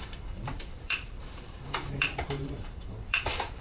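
Speedrite 980 mains fence energizer pulsing under a 500-ohm test load, giving a sharp click with each output pulse, four clicks about a second apart.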